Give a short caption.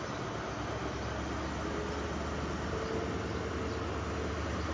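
Diesel engine of a Class 43 HST power car (MTU 16V4000) running steadily at idle.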